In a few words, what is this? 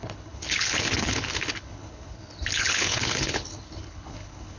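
bird bathing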